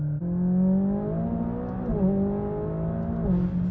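The 2016 McLaren 570S's twin-turbo V8 accelerating, its note climbing and then dropping sharply twice as the gearbox shifts up, then holding steady near the end.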